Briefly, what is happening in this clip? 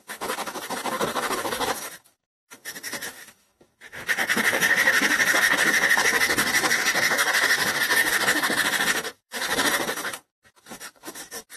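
Small hand tool scraping back and forth across the wooden bulkhead frames of a model ship hull, a dry rasping in several stretches with short pauses.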